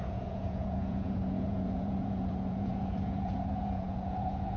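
Doha Metro train running at a steady speed, heard from inside the carriage: a constant low hum over a steady rumble, with a higher drone above it.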